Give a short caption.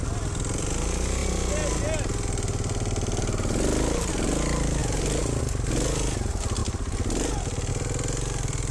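Trials motorcycle engine running at low revs, the revs rising and falling repeatedly as it is ridden over rocky ground.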